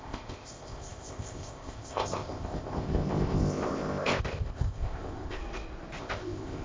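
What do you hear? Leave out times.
A JR Kyushu 415-series AC/DC electric multiple unit draws near and passes close by, its sound growing steadily louder.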